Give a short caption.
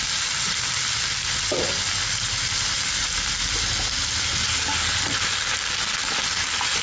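Radish and potato pieces frying in mustard oil in a kadhai, with a steady sizzle and a few brief knocks as they are stirred.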